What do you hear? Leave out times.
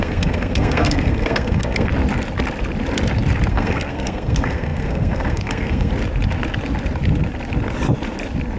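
Scott mountain bike riding a dirt singletrack: tyres rolling over dirt and loose stones, with frequent clicks and rattles from the bike over bumps and wind on the microphone.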